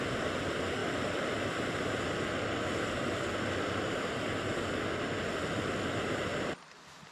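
Jetboil canister gas stove burner running at full flame, a steady loud rushing hiss as it heats water; it stops abruptly about six and a half seconds in.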